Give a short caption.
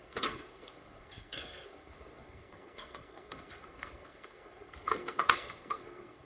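Small clicks and taps from metal clock pieces and clock parts being handled on a tabletop. The taps come a few at a time.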